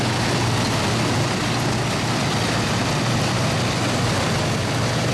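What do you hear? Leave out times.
Vintage Allis-Chalmers self-propelled combine harvesting wheat: its engine and threshing machinery running steadily under load, with a steady low hum.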